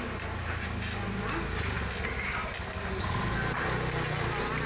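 Small children's bicycle with training wheels rolling over concrete, with light clicks and rattles and one sharper knock late on. Under it runs a low steady hum that grows louder near the end.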